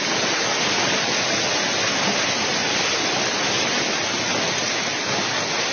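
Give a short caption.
Hailstorm: hailstones and rain pelting the paved street and pavement, a dense steady hiss.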